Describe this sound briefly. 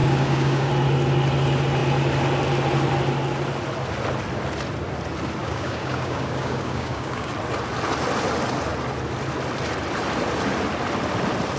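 Low, steady drone of passing ships' engines over wind and water noise.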